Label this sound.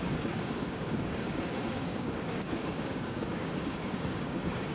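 freight train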